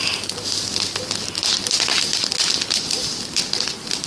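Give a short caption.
Small bonfire of dry grass and straw burning, crackling with many irregular sharp pops over a faint steady hiss.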